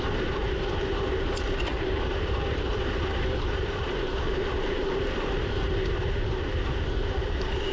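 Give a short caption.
Steady riding noise from a bicycle on the move: a constant droning hum over low wind rumble on the action camera's microphone.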